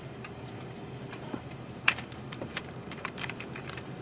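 Irregular light clicks and taps, the sharpest about two seconds in, over a steady low hum.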